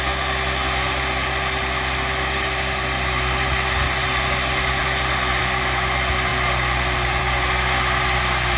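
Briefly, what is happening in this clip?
New Holland TT4.75 tractor's diesel engine running steadily under load while pulling a plough.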